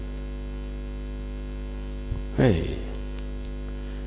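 Steady electrical mains hum: a low, even buzz with a stack of evenly spaced overtones, heard between a man's words. About two and a half seconds in, a man gives a short exclamation, "Hey."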